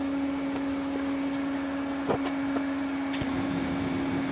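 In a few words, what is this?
bench grinder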